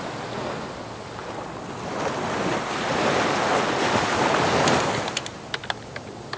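Ocean surf rushing, swelling to a peak about four and a half seconds in and then easing off. Over its tail comes a quick, irregular run of keyboard-typing clicks.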